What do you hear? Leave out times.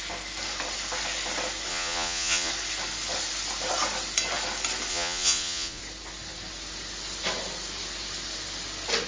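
Onions, garlic, ginger and green chilli paste sizzling in mustard oil in a kadai, stirred with a metal spatula that scrapes and clicks against the pan now and then.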